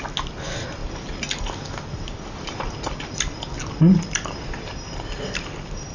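A person chewing fried baby salir fish with rice close to the microphone: soft chewing with many small crisp clicks. A short hum from the voice comes about halfway through.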